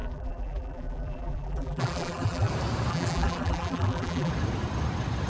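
Road vehicle noise: a steady low rumble, joined about two seconds in by a loud, even hiss-and-rumble of a large vehicle such as a truck, which keeps on until near the end.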